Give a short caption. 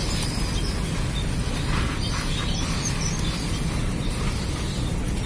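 Munias and other small finches in an aviary chirping in short, scattered calls, over a steady low background noise.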